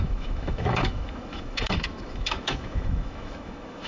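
A plywood board with round holes being lowered and laid onto a wooden bed platform in a car: wood scraping on wood about a second in, then several sharp wooden knocks.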